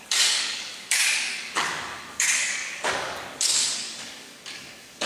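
A step team's stomps and claps, sharp hits about two-thirds of a second apart with a pause in the middle, each ringing out in a large hall.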